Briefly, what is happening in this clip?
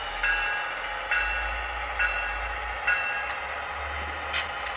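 Model diesel locomotive sound decoder playing through a small onboard speaker.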